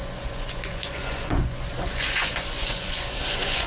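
Hands rubbing and pressing a folded sheet of cotton bond paper flat against a tabletop, spreading the ink and water inside into an inkblot. The rubbing is scratchy, with a few small clicks and one sharp thump about one and a half seconds in.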